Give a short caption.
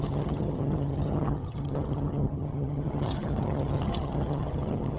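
Downhill mountain bike descending a loose, rocky trail: steady wind buffeting on a helmet camera's microphone, with tyres crunching over stones and the bike clattering and knocking over the bumps throughout.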